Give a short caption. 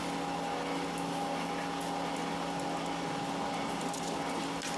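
Steady hum of a jakoten conveyor fryer's machinery over an even hiss, with a few light clicks now and then.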